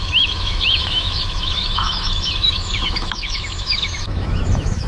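Several wild birds singing at dawn, many short chirps and trills overlapping, one bird repeating a short arched chirp about twice a second at the start. A steady low rumble lies underneath.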